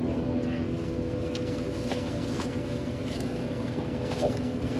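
Coach bus heard from inside the passenger cabin: a steady low hum and rumble with a constant droning tone, and a few faint clicks.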